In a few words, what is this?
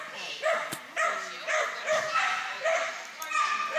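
dog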